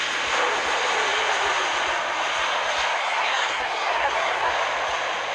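An Airbus A340's four jet engines running in reverse thrust on the landing roll, with the pivoting-door thrust reversers deployed. It is a loud, steady rush of jet noise, with a faint tone gliding down in pitch about half a second in.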